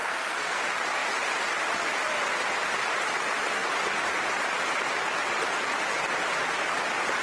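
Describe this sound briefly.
A large audience applauding steadily.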